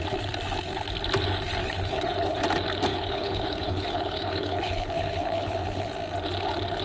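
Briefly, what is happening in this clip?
A bicycle being ridden.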